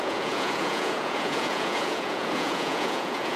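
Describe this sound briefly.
JR E233-3000 and E231-1000 series electric commuter train running past, its wheels beating a regular clickety-clack over the rail joints.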